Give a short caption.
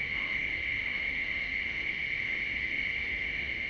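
Steady chorus of night insects such as crickets, a continuous high-pitched trill with no breaks.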